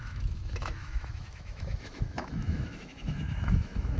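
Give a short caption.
Wind buffeting the microphone over the rumble of a mountain bike's tyres rolling along a dirt road.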